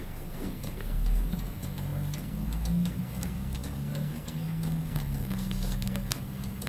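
Pendulum mantel clock ticking steadily, with a dull handling bump about a second in.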